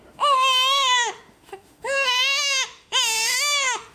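Newborn baby crying from hunger: three long wails of about a second each, held at a steady pitch, with short pauses for breath between.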